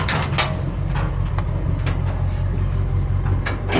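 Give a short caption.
Truck engine idling steadily, with a few brief clicks or knocks over it.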